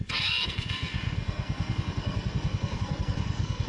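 Small ATV engine running with a steady low pulsing throb. About half a second in there is a brief high-pitched rising whine lasting under a second.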